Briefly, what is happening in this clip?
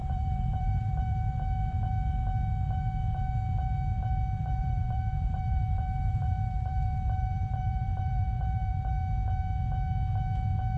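Railway level-crossing warning alarm sounding one steady, unbroken high tone with overtones, over a low rumble.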